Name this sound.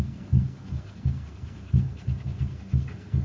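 paintbrush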